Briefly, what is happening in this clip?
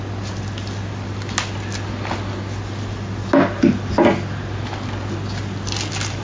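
Plastic shrink-wrap film being slit and peeled off a Blu-ray case, crinkling and crackling in irregular bursts. A few sharp clicks.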